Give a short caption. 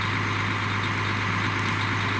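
Fire engine running steadily, a constant low drone from its engine.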